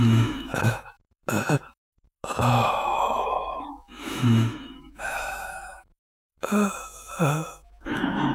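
A run of quiet sighs and shaky breaths from a person in distress, about seven of them with short silent gaps between.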